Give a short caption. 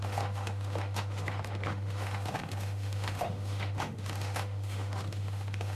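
Hands kneading and stretching thick slime, a dense run of crackly tearing and crinkling sounds over a low steady hum.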